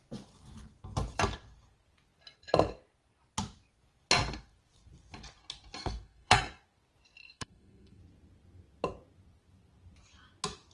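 Plastic slotted spatula scooping and fluffing cooked long-grain rice in a stainless steel pot: irregular scraping strokes and light knocks against the pot, about a dozen in all, the strongest in the first half.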